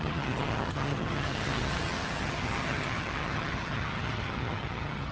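Blizzard wind buffeting the microphone with a steady low rumble, over the hiss of car tyres on a wet, snowy road; the hiss swells about one and a half seconds in.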